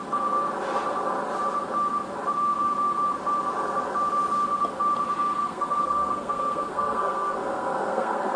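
Morse code (CW) heard through a Yaesu FTDX1200 transceiver on the 80-metre band: a single keyed tone of dots and dashes over steady band hiss, a contest station sending 'TEST' and its callsign. The tone stops about three-quarters of the way through, and a fainter, higher-pitched keyed signal starts near the end.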